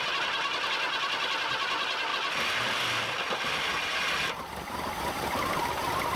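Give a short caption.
Chevrolet S10 pickup that has sat for a long time, started off a jump pack.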